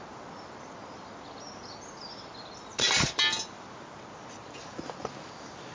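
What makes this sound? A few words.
pellet impact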